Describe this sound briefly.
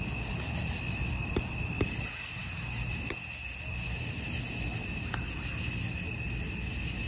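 Chorus of night-calling insects.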